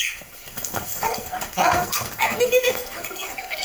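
Farmyard ambience: small birds chirping again and again, with a short, louder animal noise a little over one and a half seconds in.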